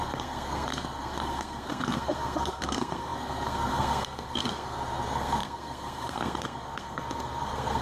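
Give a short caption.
Crackling and popping from a burning house with downed live power wires arcing, over a steady engine drone. The crackles are dense early on and thin out.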